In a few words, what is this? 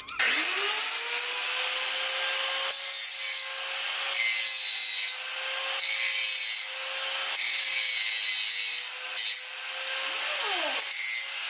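angle grinder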